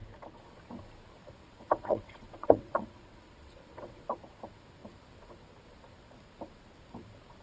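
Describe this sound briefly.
Scattered light knocks and taps on a sit-on-top plastic kayak as a fish is handled aboard.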